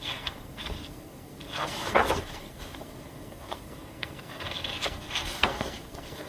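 Pages of a book being turned by hand: paper rustling and flapping, with the loudest turn about two seconds in, another around four and a half to five and a half seconds in, and small paper ticks between.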